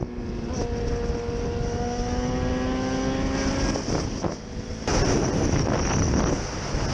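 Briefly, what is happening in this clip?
Motorcycle engine heard from the rider's seat.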